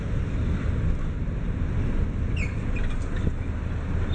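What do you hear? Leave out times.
Steady road noise inside a moving taxi's cabin: a low rumble of the engine and tyres.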